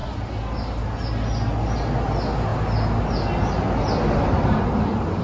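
A small bird chirping: a series of short, falling high notes, about two to three a second, over a steady low rumble.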